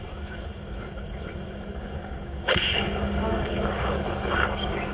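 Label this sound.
golf club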